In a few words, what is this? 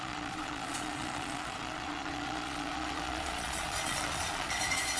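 vehicle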